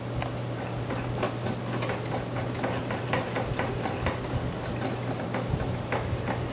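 Light, irregular metallic clicking and ticking as fingers handle and turn a knurled thumb nut on one of the mounting screws of a Koolance CPU-370 water block.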